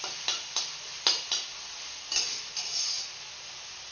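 Tomato masala sizzling in hot oil in a metal kadhai while it is sautéed, a metal spatula stirring and scraping against the pan in a run of short strokes through the first three seconds, loudest about a second in. The sizzle then carries on steadily on its own.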